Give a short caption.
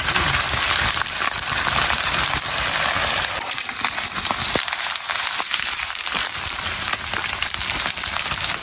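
Chicken frying in a pan: a steady sizzling hiss with many small crackling spatters.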